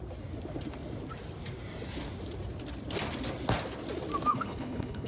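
Lahore pigeons cooing low and steadily, with two sharp knocks about half a second apart a little past halfway, the loudest sounds.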